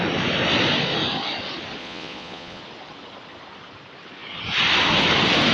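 Sea waves breaking on a pebble beach, in two surges of surf: one at the start that dies away, and a louder one that builds about four and a half seconds in.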